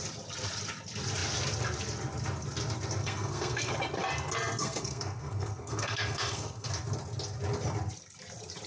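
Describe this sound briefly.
Kitchen tap running steadily into the sink while utensils are washed.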